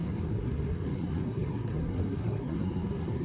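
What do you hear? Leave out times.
Cabin noise inside an Airbus A321-200 descending on approach to land.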